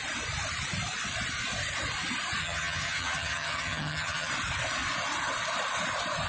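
Creek water rushing over rocks: a steady, even hiss with no let-up.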